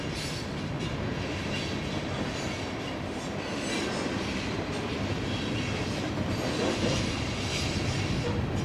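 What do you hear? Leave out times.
Loaded coal hopper cars rolling past on steel wheels.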